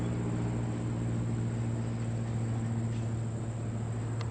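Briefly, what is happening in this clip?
Freight train of tank cars rolling on past, a steady low drone slowly fading, with a click or two from the wheels. A steady high insect trill runs under it.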